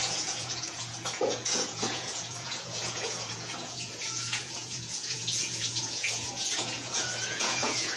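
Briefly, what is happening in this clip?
Laptop keyboard keys tapping in irregular runs as code is typed, over a steady low hum.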